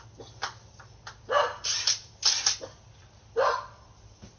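Dog barking about four times within two seconds, over a steady low hum.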